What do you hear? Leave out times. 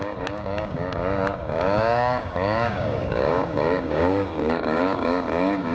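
Engine and propeller of an 85-inch Extra 300 EXP aerobatic model airplane, its pitch rising and falling as the throttle changes through the manoeuvres.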